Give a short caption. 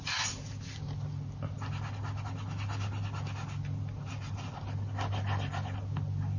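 Glue stick rubbed across the back of a cardstock frame: faint dry scraping strokes.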